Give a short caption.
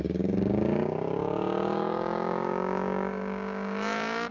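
Yamaha Vixion motorcycle with a swapped-in two-cylinder engine and a CJDW racing exhaust fitted with a three-mode DB killer adapter, ridden on a road test. The engine note climbs in pitch and drops back again and again as it accelerates and shifts gears.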